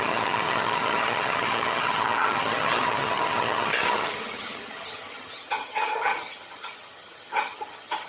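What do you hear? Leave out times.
Yanmar YT333 tractor's diesel engine idling steadily.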